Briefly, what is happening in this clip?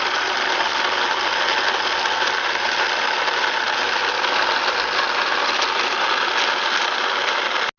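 WOLF-Garten battery-powered hand spreader running: its small electric motor and spinner disc whirr steadily as it throws lawn-fertilizer granules.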